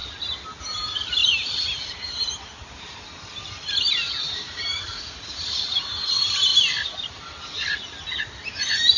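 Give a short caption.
Dawn chorus of many birds chirping and calling over one another, with short sweeping calls coming in clusters throughout, over a faint low steady hum.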